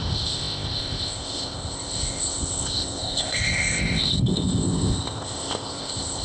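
Motors of a four-engine radio-controlled model B-24 Liberator droning overhead, with a steady high whine. About halfway through, a gust of low rumble hits the microphone and a short animal bleat is heard.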